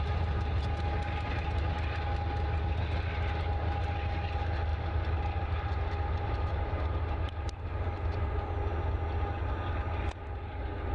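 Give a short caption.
Union Pacific diesel locomotive and loaded coal hoppers rolling past and away on curved track: a steady low engine rumble and rail noise.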